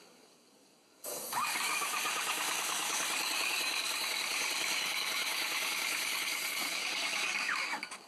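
Krause & Becker electric airless paint sprayer running while paint is sprayed. Its pump starts sharply about a second in, rising in pitch as it comes up to speed, then runs with a fast, even pulsing for about seven seconds before winding down near the end.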